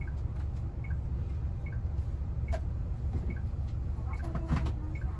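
Bus turn-signal indicator ticking in a steady two-note tick-tock, a little more than once a second, over the low steady rumble of the bus. A single sharp knock about halfway through and a brief muffled sound near the end.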